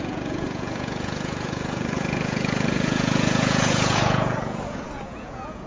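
A motor vehicle driving past close by. Its engine and tyre noise swell to a peak about three and a half seconds in, then fade away.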